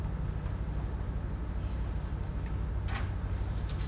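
Steady low hum of room noise, with a faint short rustle or click about three seconds in.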